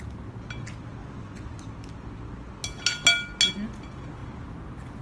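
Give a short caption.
Chopsticks and a spoon clinking against a ceramic rice bowl while eating. There are a few light, ringing clinks.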